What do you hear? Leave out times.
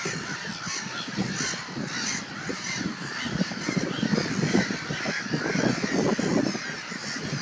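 Dense chorus of many wetland birds calling at once, waterfowl among them, in a steady overlapping din of short calls.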